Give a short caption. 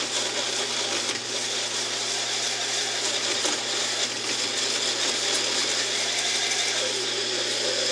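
Taig lathe running while a spring parting-off tool, fed in by hand, cuts into a mild steel bar: a steady grinding cutting noise that grows louder as the cut deepens.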